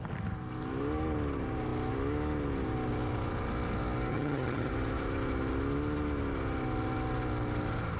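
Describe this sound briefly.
Arctic Cat snowmobile engine running under load from on board the machine, its pitch rising and falling again and again as the throttle is worked along a rough trail.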